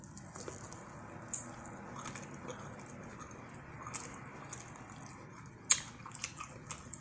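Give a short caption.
Close-up chewing and biting of crumb-battered fried corn, faint and moist.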